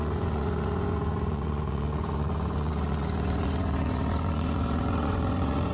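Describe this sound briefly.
Vincent 1000cc V-twin engine running through an open straight-through exhaust while the motorcycle is ridden. It pulls steadily.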